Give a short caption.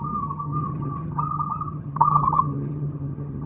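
Zebra dove cooing.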